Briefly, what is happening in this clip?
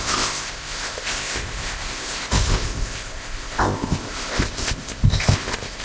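Rustling and a few scattered knocks as things in a dumpster are moved about and handled, over a low wind rumble on the microphone.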